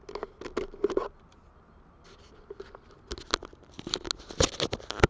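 Handheld camera being picked up and moved: two flurries of sharp clicks, rubs and scrapes, the second one louder.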